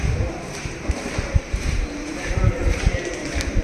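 Footsteps on a hard floor mixed with the handling thumps of a hand-held phone being carried, coming as irregular low knocks, thickest in the first couple of seconds and again near the end.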